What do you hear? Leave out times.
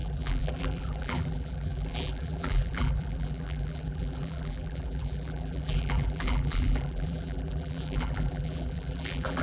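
A spatula stirring and tossing chicken, onions and scallions in a stainless steel pan over frying heat.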